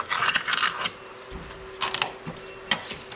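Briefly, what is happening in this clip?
Hand tools and small metal parts clattering, clicking and scraping as they are picked up and moved around on a workbench.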